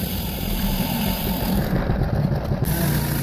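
Bandsaw mill's gas engine running steadily while its band blade rips a board from a log. The engine note wavers about halfway through, then settles again.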